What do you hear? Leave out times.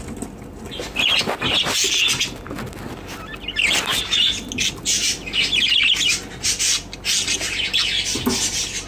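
Budgerigars chirping.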